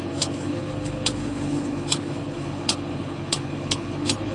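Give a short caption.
A Terex 160-2 mobile crane's diesel engine running at raised revs, heard from inside the cab.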